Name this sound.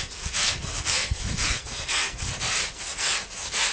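scrub brush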